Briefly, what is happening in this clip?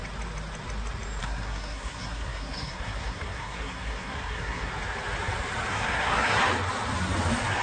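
Low, steady rumble of a car heard from inside the cabin.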